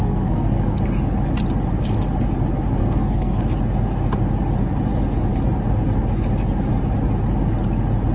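A man chewing a mouthful of crispy fried chicken tender, with short crunches and wet mouth clicks scattered through, over a steady low hum inside a car cabin.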